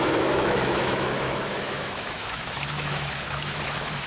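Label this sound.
helicopter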